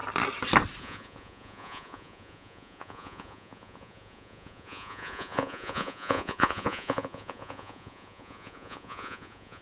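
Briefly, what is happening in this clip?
Stiff paper pages of an album photobook being turned by hand.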